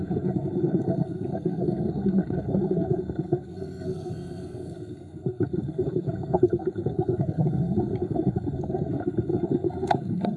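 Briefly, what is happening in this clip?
Scuba diver breathing through a regulator underwater, heard through the camera housing: long stretches of rumbling exhaust bubbles.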